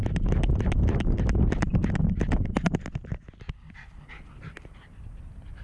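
Rattling and knocking from a GoPro camera on a loose dog harness as a wire-haired fox terrier runs, many sharp clicks over a heavy low rumble, mixed with the dog's panting. A little past halfway it quietens as the dog stops.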